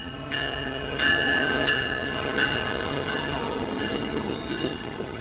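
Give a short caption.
Amtrak Siemens Charger SC-44 diesel locomotive pulling a passenger train into the station and close past.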